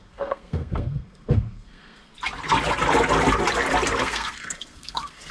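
A few short knocks, then water splashing and pouring for about two and a half seconds, starting about two seconds in and fading out near the end.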